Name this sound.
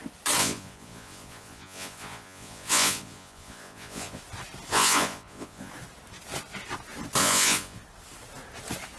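snow shovel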